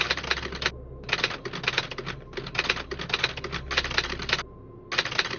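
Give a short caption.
Typewriter keys clacking in quick runs: three bursts of typing with short pauses between, over a low steady hum.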